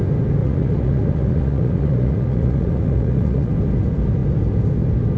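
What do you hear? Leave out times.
Steady low rumble of an Embraer E-Jet's turbofan engines and rushing air, heard from inside the passenger cabin, with faint steady whining tones above it.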